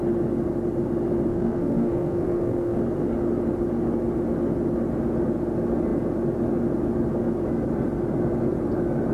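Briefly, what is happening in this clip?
Steady cabin drone of a jet airliner in flight, heard from inside the cabin, with a low hum held at one pitch.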